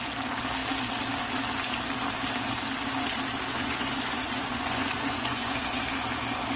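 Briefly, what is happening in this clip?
Shrimp cooking in a thick tomato sauce in a pan, sizzling and bubbling steadily.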